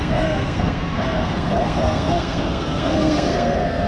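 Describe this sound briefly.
Several Simson 50 cc single-cylinder two-stroke mopeds running along at riding speed, heard from one of the moving mopeds. Their engine notes waver up and down against each other over a steady rush of wind on the microphone.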